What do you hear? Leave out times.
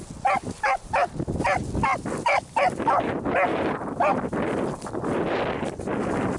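A beagle baying while running a rabbit's scent trail.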